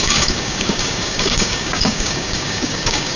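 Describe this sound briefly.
Acacia branches being cut in the tree.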